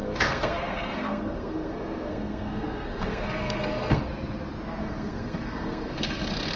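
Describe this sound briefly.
Exhibit locker door being pushed open and handled by hand, with a brief scrape, a sharp click and small knocks and rustles.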